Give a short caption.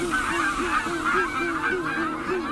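A flock of geese calling: many overlapping, rapidly repeated calls throughout, over a low steady wavering tone.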